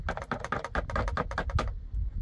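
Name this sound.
hard objects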